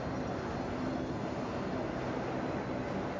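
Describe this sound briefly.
Freight train's autorack cars rolling past close by: a steady rumble of steel wheels on the rails.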